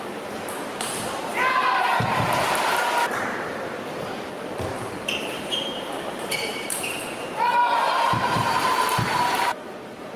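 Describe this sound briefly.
Table tennis rally: the ball ticking off the rackets and bouncing on the table in quick exchanges.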